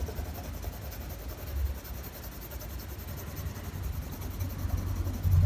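Graphite pencil held on its side shading across drawing paper: faint, soft scratching strokes. A low rumble comes in and grows louder near the end.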